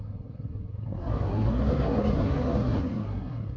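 Bajaj Dominar's single-cylinder engine accelerating on a dirt track: the revs climb about a second in, waver as the throttle works, and ease off near the end, with a rush of wind and tyre noise.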